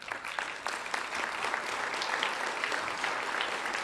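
Audience applauding: clapping breaks out suddenly and carries on as a dense, steady patter of many hands.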